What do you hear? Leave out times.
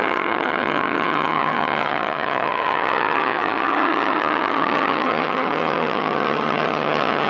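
Rolls-Royce Trent XWB jet engines of an Airbus A350 at takeoff thrust as the airliner lifts off and climbs away.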